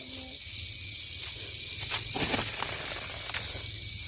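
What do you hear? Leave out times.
Insects chirring steadily in a high, even drone.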